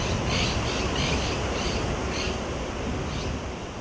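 Countryside ambience with repeated short, high chirping calls, about two a second, over a low hiss, fading out steadily.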